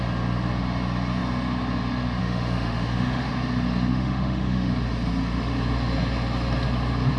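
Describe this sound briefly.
Caterpillar 320D hydraulic excavator's six-cylinder diesel running steadily under working load.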